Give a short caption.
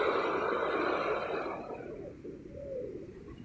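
Rough ocean surf: waves breaking and foaming whitewater rushing up the shore in a steady wash of noise.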